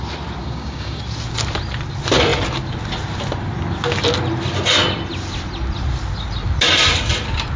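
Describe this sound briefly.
Three sharp knocks over a steady low hum.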